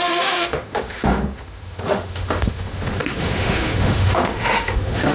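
Cordless drill running as it drives a screw into the wooden hive body, its motor whine stopping about half a second in. Then a series of separate knocks and clatters as the tools are handled and set down.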